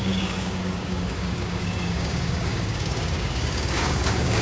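Auto-rickshaw engine running steadily under way, heard from inside the open passenger cabin along with road and traffic noise, with a few rattles near the end.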